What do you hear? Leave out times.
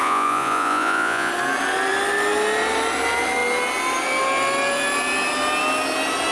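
Large-scale RC helicopter's drive spooling up on the bench.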